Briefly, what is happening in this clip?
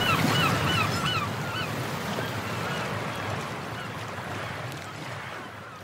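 An edited soundtrack fading out.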